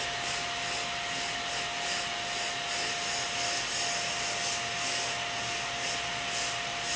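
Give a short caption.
Sandblasting gun in a blast cabinet hissing as abrasive blasts rust off a steel hammer head, with a steady high tone under the hiss.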